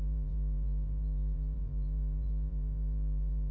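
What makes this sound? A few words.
mains hum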